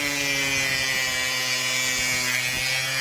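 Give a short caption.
Angle grinder with an abrasive cut-off wheel cutting corrugated galvanized steel roofing panels: a loud, steady, high-pitched screech of the disc in the metal over the motor's whine.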